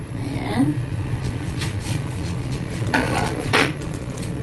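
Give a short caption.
A frying pan being handled on a gas stove.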